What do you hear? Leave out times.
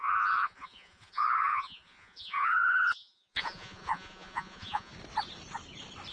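Ostrich chicks calling: a series of about a dozen short, rounded calls over a faster chatter of high chirps.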